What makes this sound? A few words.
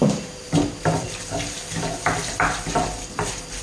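food mixing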